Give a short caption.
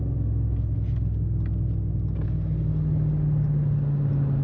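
Ram pickup truck's engine and road noise heard from inside the cab while it drives towing a loaded trailer.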